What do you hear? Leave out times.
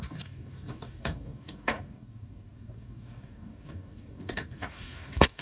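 Tools and hard gear clattering and knocking as they are handled in a boat's engine compartment.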